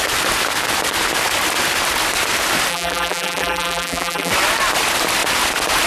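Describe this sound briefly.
Steady rain falling, with many sharp taps of individual drops landing close by.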